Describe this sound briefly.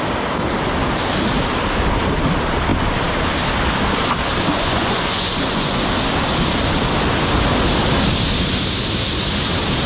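Whitewater of a river rapid rushing steadily and loudly around a kayak, with wind buffeting the microphone.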